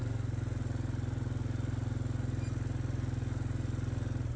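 An engine idling steadily with a low, evenly pulsing hum; the note shifts slightly near the end.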